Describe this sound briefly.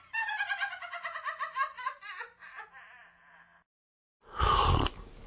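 A high-pitched laugh.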